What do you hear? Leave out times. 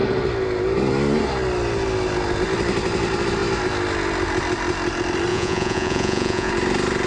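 Two-stroke motorcycle engine running while ridden, its revs rising and falling again and again as the throttle is worked.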